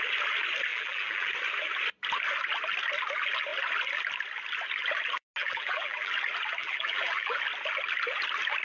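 Steady trickling, babbling water like a small stream, cutting out briefly twice.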